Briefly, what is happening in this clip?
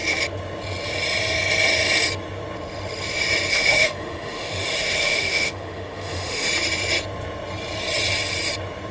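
Wood lathe running with a steady motor hum while a hand-held turning tool cuts a spinning laminated wood blank in repeated passes, each pass a hiss of shavings that starts and stops.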